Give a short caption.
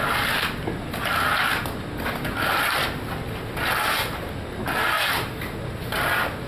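Plastering trowel scraping over wet cement render on a block wall.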